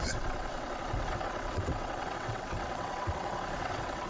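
Low steady background hum with a thin, faint steady tone, and a single sharp click just after the start.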